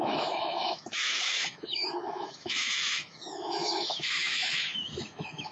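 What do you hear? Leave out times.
A person mouth-inflating a large latex duck figure balloon: a quick series of sharp intakes of breath alternating with breaths blown into the balloon.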